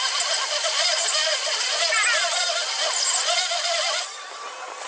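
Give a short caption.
Corded hammer drill boring out steel ball-joint rivets, played back in ten-times timelapse, so the drilling sounds sped up, high and jittery.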